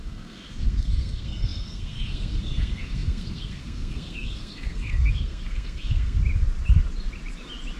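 Songbirds calling and singing, many short high chirps overlapping. Under them a louder, uneven low rumble sets in about half a second in and runs underneath.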